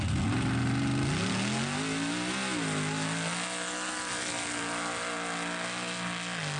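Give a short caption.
Mud racing truck, an early Ford Bronco on small tires, running flat out down a mud pit with its tires slinging mud.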